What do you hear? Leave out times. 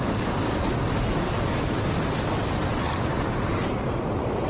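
Ocean surf breaking and surging over shore rocks, a steady loud rush of water.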